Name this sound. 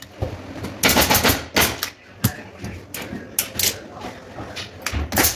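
upholstery work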